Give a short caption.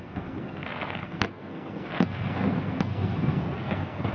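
Fireworks display: a continuous run of bangs and crackles over a low rumble.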